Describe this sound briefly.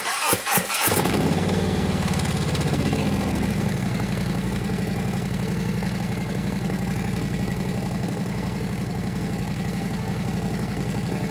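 Harley-Davidson touring motorcycle's V-twin through Khrome Werks 4.5-inch HP-Plus slip-on mufflers, started from cold.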